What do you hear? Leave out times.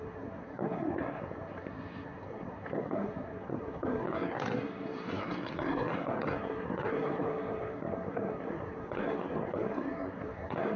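Fireworks and firecrackers going off all around, an irregular string of bangs and crackles with no pause.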